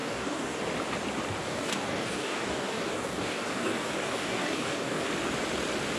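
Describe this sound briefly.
Mountain stream water rushing steadily over rocks and small riffles.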